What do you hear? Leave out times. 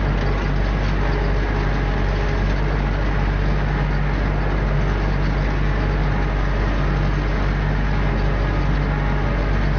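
Universal U650 tractor's four-cylinder diesel engine running steadily as the tractor drives along, heard loud from inside the cab.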